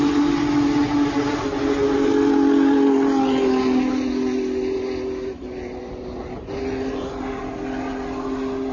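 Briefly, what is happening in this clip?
Union Pacific 4014 Big Boy steam locomotive's chime whistle blowing for a grade crossing in long blasts with short breaks, over the rush of the passing train.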